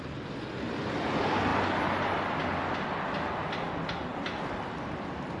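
A car passes on the road beside the quay, its noise swelling to a peak about one and a half seconds in and then fading. After that comes a steady run of sharp clicks, about three a second, in step with walking footsteps on the paved quay.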